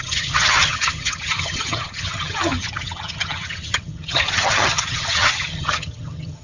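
Bare feet splashing through a shallow, muddy water channel in a rice field, in bursts of sloshing and trickling water.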